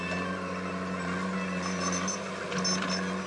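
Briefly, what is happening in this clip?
JCB 3DX backhoe loader's diesel engine running steadily as the backhoe digs through mud and weeds, with a few sharp knocks and clanks from the arm and bucket scattered through.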